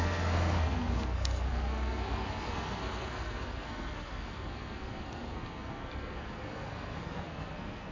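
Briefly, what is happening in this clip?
A vehicle engine accelerating hard, its pitch climbing in repeated rising sweeps as it goes up through the gears, over steady city traffic noise.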